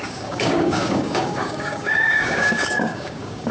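Close-up eating sounds, wet chewing and lip smacks of rice and curry eaten by hand, with a few small clicks. Behind them a rooster crows once, a single drawn-out call of about a second, a little past the middle.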